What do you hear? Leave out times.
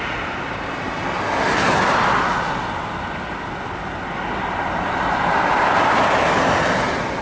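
Road traffic passing a level crossing: a string of cars and lorries, including an articulated lorry, going by one after another. Each one is a swell of tyre and engine noise that rises and fades, about a dozen in all.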